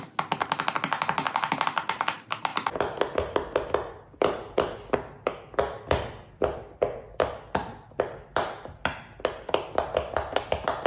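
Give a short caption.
Bubbles of a large silicone pop-it fidget toy being pressed in with a finger, each giving a short pop.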